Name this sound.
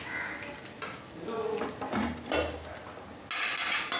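spoon and pan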